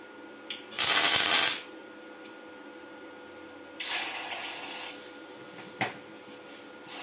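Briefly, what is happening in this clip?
MIG welding torch laying short spot welds on the steel hex drive coupling of an industrial blender.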